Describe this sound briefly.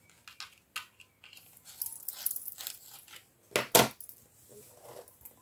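Wooden coloured pencils clicking and clattering against each other and on the tabletop as they are handled, with a soft paper rustle between the clicks.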